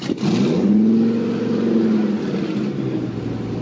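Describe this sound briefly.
Performance car engine idling.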